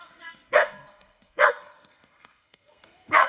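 A dog yelping in pain and distress, four sharp high cries about a second apart with a longer gap before the last, while a snake has hold of it.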